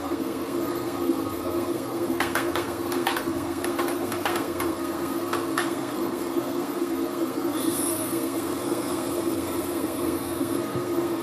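Holbrook C8 metal lathe running steadily during internal thread cutting, a constant mechanical hum. A run of sharp clicks comes a couple of seconds in, and a brief high hiss near the end.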